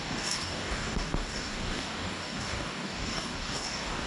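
Steady outdoor background hiss, with a few sharp clicks close together about a second in.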